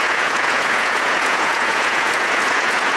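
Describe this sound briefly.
Audience applauding steadily after a choral concert, sustained clapping from a large crowd.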